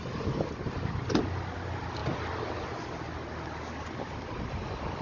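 A steady low motor hum under a light background hiss, with a single short click about a second in.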